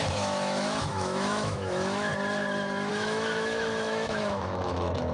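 Car doing a burnout: the engine held at high revs while the rear tyres spin and squeal, its pitch wavering up and down. It begins abruptly and starts to fade near the end.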